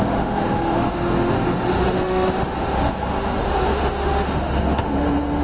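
Car engine and road noise heard from inside a moving car: a steady low rumble with an engine note that rises slowly, drops back about five seconds in, and starts rising again.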